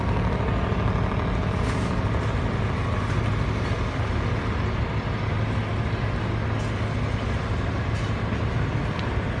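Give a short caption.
Engines running steadily, a low drone, with faint voices in the background.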